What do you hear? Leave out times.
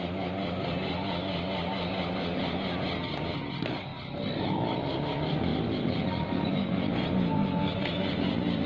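Sport motorcycle engine running at held revs, its pitch wavering up and down as the stunt rider works the throttle.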